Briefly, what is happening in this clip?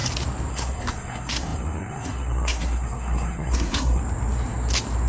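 Steady high-pitched drone of insects in the woods, with the regular taps of footsteps on a paved path.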